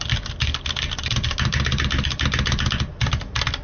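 Cherry MX Board 3.0S mechanical keyboard with an aluminium body and ABS keycaps being typed on quickly: a dense run of key clacks with a short break about three seconds in. There is almost no hollow case resonance.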